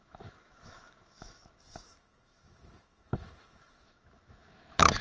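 Close handling noise while fly line is stripped in by hand: light scattered knocks and rustles, a sharper knock about three seconds in, and a loud rustling scrape near the end.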